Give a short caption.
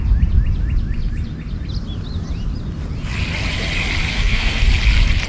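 Outdoor wind rumbling on the microphone.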